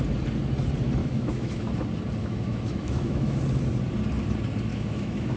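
Vehicle engine and tyre noise heard inside the cab while driving slowly: a steady low hum.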